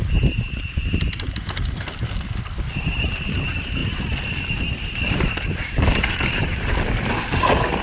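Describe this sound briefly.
Propain Tyee mountain bike riding down a dirt singletrack: wind buffeting the camera microphone and the tyres rumbling over the trail. A steady high-pitched buzz cuts in and out repeatedly, typical of the rear freehub while coasting.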